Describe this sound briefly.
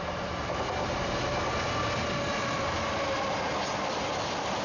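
Class 66 diesel-electric locomotive.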